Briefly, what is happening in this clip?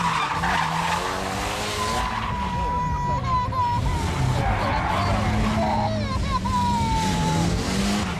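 Drift car's engine revving up and falling back again and again as it slides through the course, with tyres skidding.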